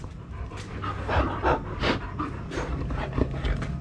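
A shepherd dog panting in quick, uneven breaths close by while being petted.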